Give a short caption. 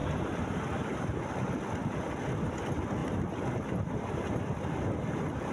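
Motorcycle on the move: a steady rush of wind and road noise with the engine running under it.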